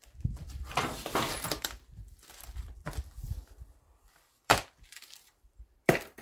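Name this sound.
debris handling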